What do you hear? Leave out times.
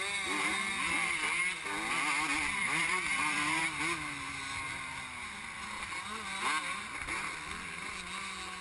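Vintage 125cc two-stroke motocross bike engine revving hard up and down as it is raced, heard from a helmet-mounted camera. The pitch climbs and drops again and again with throttle and gear changes, with a few brief knocks along the way.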